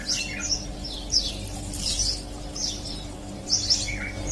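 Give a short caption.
Small birds chirping faintly and continuously, with a few sharp clinks and scrapes of a silicone spatula stirring a thick herb and egg batter in a glass bowl, over a faint steady hum.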